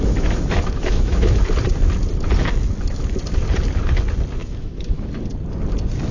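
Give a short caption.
All-terrain wheelchair rolling fast down a dirt and gravel track: a steady rumble from the knobby tyres, with frequent crackles and rattles from stones and the frame.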